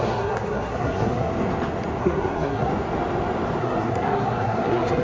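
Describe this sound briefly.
Keihan electric train running, heard from inside behind the front window: a steady rumble of wheels on rail with scattered clicks from rail joints.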